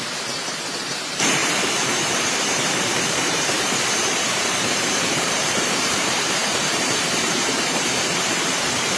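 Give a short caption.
Steady rushing of a shallow rocky stream, its level shifting at a few points.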